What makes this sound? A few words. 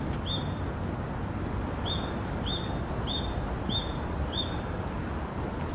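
chirping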